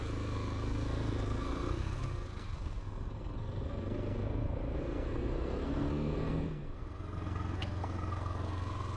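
Motoland XR 250 enduro motorcycle's single-cylinder four-stroke engine pulling away: the revs climb in two pulls as it accelerates through the gears, then drop back to a steady idle about seven seconds in.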